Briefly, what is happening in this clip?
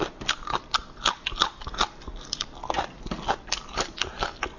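Close-miked crunching and chewing of whole raw red chili peppers.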